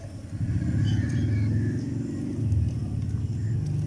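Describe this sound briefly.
Hand pruning shears snipping side shoots off a pomegranate tree.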